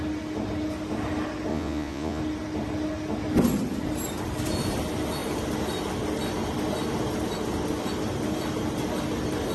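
Automatic roll-to-sheet paper cutting machine for A3/A4 printing and decal paper running steadily, a constant mechanical rumble with a steady hum, and one sharp knock about three and a half seconds in.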